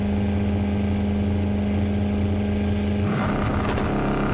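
Drag-race engines of an El Camino and a pickup truck held at a steady high pitch at the starting line. About three seconds in the note breaks up as they launch, and the engine pitch starts to climb near the end.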